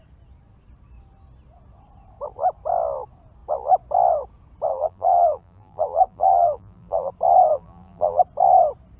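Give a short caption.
Spotted dove calling: a long series of short coos, many in close pairs.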